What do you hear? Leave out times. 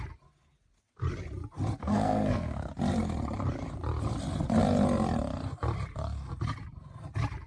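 Lion and tiger roaring at each other in a fight.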